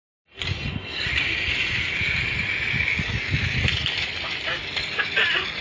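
A small toy remote-control car's electric motor whirring as it drives over concrete, with its plastic wheels and body rattling. The sound starts suddenly after a moment of silence, and the whine is strongest in the first half.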